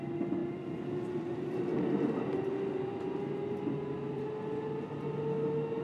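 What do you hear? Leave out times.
Kintetsu 8800 series electric train pulling away and accelerating.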